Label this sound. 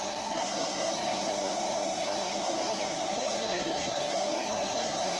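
bowl feeder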